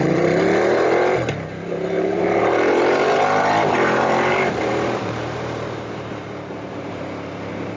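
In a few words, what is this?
motorcycle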